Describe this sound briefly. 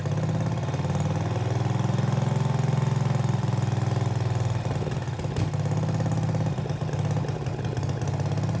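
Aebi AM 70 single-axle tractor's engine running at low speed, its pitch rising and falling a few times, on its first run after standing unused for a year.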